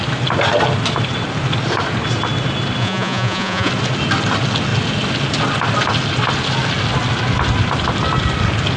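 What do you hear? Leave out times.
Shami kebabs frying in oil in a pan over a wood fire: a steady sizzle, broken by scattered sharp clicks and crackles.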